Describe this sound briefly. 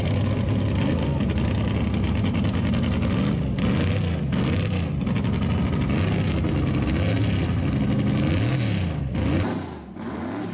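Drag race cars' engines running loudly at the starting line, revving up and down.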